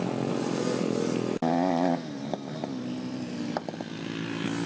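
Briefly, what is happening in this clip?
Small dirt-bike engines running and revving as riders lap a dirt track.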